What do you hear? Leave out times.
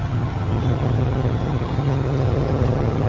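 Steady low background hum with faint handling rustle and an occasional light click.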